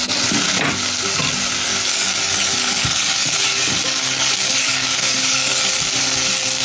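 Cabbage and potato curry sizzling in a stainless steel pot while a wooden spatula stirs and scrapes through it. A stainless steel lid clinks as it is lifted off at the start, and there is a sharp knock about half a second in.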